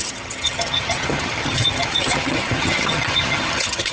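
Car keys on a key ring jingling and clicking, with short metallic pings. One dull knock comes about two seconds in.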